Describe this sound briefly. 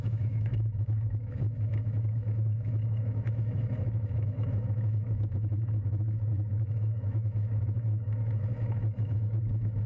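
Loud, steady low rumble of wind and road vibration on a handlebar-mounted GoPro Hero 2 as the bicycle rides on wet city streets.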